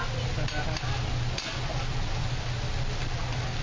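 Vegetables and onion sizzling on a hot teppanyaki griddle over a steady low hum, with a few sharp clicks about a second in and again half a second later.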